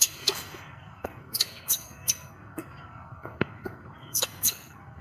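Baby macaque giving a series of short, shrill distress squeaks at irregular intervals while it is pinned by an adult.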